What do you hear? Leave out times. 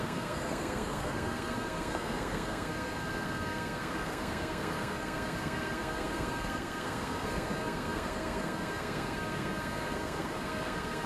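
Radio-controlled FPV plane's electric motor and propeller, heard from the onboard camera: a steady whine of several tones over rushing airflow noise.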